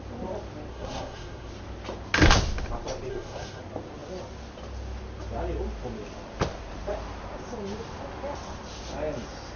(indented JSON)
{
  "title": "berlin, hermannstr. - waschsalon / laundry",
  "description": "couple arguing, laundry ambience",
  "latitude": "52.47",
  "longitude": "13.43",
  "altitude": "59",
  "timezone": "Europe/Berlin"
}